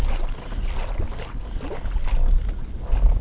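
Wind rumbling on the camera microphone over small waves slapping against a kayak's hull on choppy water.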